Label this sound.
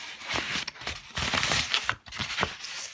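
rustling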